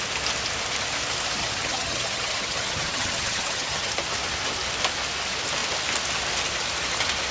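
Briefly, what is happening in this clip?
Steady heavy rain falling in a thunderstorm, with many sharp ticks of drops hitting close by.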